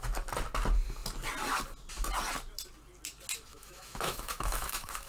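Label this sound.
card pack wrapper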